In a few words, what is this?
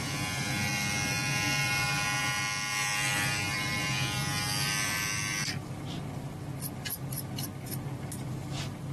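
hair clipper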